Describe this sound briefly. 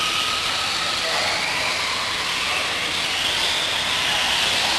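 Electric 1/10-scale RC off-road buggies racing: a steady hiss of motors, gears and tyres, with high whines that rise and fall as the cars speed up and slow down through the corners.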